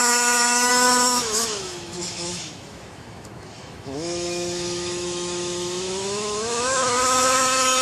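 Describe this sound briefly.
Rovan LT305 gas RC truck's 30.5cc two-stroke engine running at high revs.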